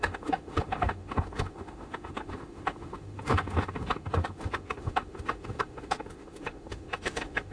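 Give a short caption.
Screwdriver working screws in a sewing machine's sheet-metal bottom plate: many small metallic clicks and ticks.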